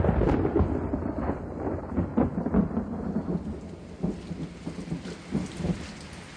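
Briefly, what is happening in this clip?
Thunderstorm: rain fades in.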